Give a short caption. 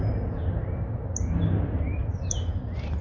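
Small songbirds chirping.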